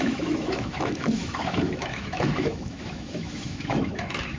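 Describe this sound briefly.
Small waves lapping and slapping against the hull of a drifting open boat.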